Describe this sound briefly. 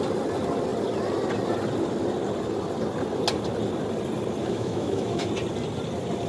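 Small cars of a children's track ride running along their rail: a steady running noise with scattered light clicks.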